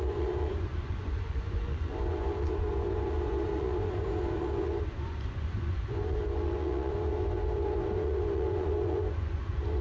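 Locomotive air horn sounding a chord in long blasts: one ends about half a second in, then two more of about three seconds each follow, in the pattern of a signal for a road crossing. Heard from on board a passenger car over the steady low rumble of the train rolling on the rails.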